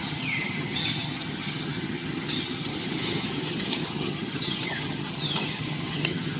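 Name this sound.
animal calls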